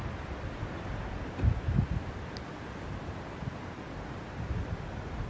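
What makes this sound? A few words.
car engine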